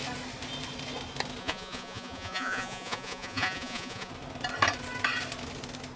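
Mixed vegetables (peas, carrots, French beans and baby corn) sizzling in oil in a nonstick frying pan, over a steady low hum. A spatula and then a slotted metal spoon scrape and clink against the pan several times from about one and a half seconds in as the vegetables are stirred and scooped out.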